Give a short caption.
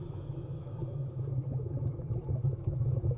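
Muffled underwater sound of a person breathing through a snorkel.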